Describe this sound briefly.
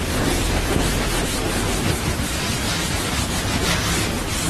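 A felt board duster wiping marker writing off a whiteboard in repeated rubbing strokes.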